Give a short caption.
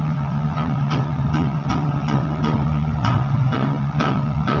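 Steady low machinery hum inside a tower crane's operator cab, with irregular sharp clicks and knocks, several coming in quick bunches.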